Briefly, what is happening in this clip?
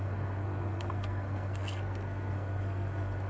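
SMD hot-air rework station switched on and running, giving a steady low hum.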